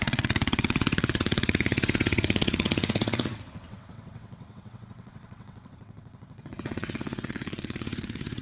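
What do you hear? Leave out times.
Single-cylinder four-stroke Predator small engine on a mini pit bike being started.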